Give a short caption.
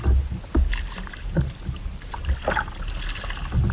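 Irregular knocks and bumps against the kayak hull and gear as the line and landing net are handled.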